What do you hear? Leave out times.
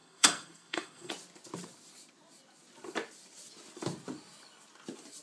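Front door's lever handle rattling and the door knocking in its frame as a toddler pulls at it, trying to shut it: a string of irregular clicks and knocks.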